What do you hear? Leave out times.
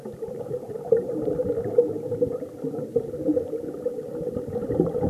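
Muffled underwater gurgling and bubbling of scuba regulator exhaust bubbles, heard through an underwater camera.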